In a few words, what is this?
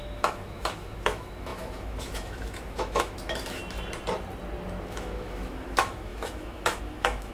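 spatula and pan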